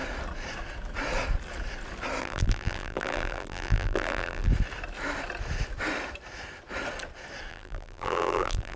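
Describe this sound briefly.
Mountain bike ridden over a rough forest dirt trail: the frame and parts rattle and knock again and again over the bumps, over a steady low rumble.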